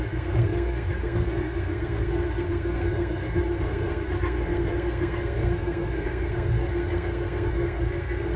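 Sunlu Terminator 3 3D printer running mid-print: a steady mechanical hum with a constant mid-pitched tone.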